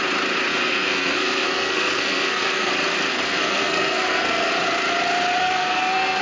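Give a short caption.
Race kart's motor running at speed on the track.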